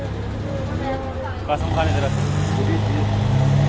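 A motor vehicle's engine running close by, a steady low hum that grows louder about halfway through, in street traffic noise.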